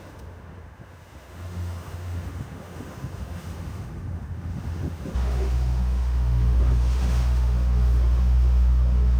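Wind and waves on the open ocean heard from a small boat, then, from a sudden cut about five seconds in, the much louder steady drone of twin Mercury outboard motors running under way, with wind and water rushing past.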